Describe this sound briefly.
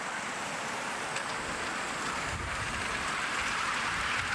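Miniature live-steam locomotive running past on its track.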